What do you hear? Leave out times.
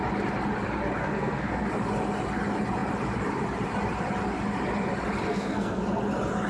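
Fire apparatus diesel engines running at steady high revs to power the pumps feeding the hose lines and the aerial ladder's water stream: a constant loud mechanical drone with a steady hum.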